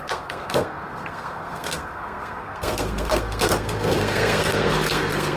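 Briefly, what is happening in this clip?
Tape being peeled off a car bonnet by hand, giving irregular crackles and sharp ripping clicks as it comes away from the fresh paint.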